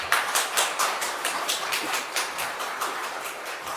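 Audience applauding: the clapping swells quickly at the start, then holds steady as dense, irregular claps.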